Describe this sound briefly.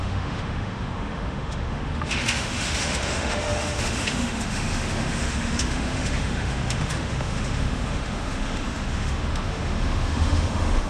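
Outdoor street noise: a steady low rumble of wind on the microphone and traffic.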